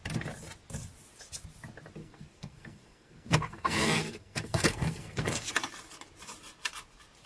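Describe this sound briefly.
Stampin' Up! paper trimmer cutting designer series paper.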